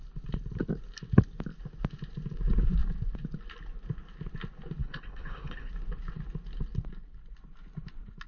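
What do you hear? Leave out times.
Underwater sound on a rocky reef: irregular sharp clicks and crackles over a steady low rumble.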